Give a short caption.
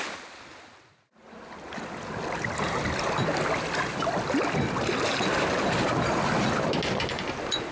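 Water washing and splashing along the hull of a sailboat under way in calm seas.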